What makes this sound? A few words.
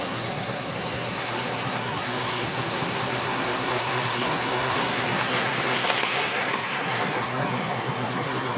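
liquid pouring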